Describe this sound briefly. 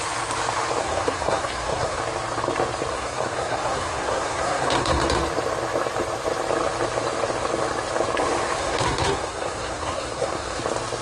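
Hot oil and onions sizzling in a pot as tomato sauce is ladled in.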